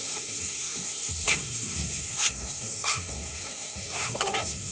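Chicken wings sizzling in a thick onion-tomato masala in a non-stick wok while a spatula stirs them, scraping across the pan now and then. The raw chicken has only just gone into the masala and is being tossed to coat it.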